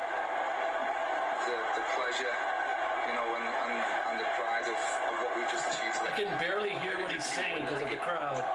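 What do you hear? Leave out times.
A man speaking in a televised post-match interview, heard over a steady background din.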